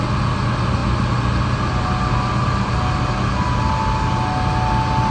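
Steady hum of an air-conditioning unit running. A faint thin high whine comes in about halfway and holds.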